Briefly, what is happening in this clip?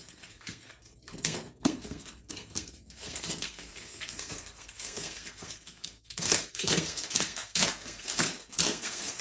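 Black plastic wrapping and packing tape on a cardboard parcel being slit with a utility knife and pulled open by hand.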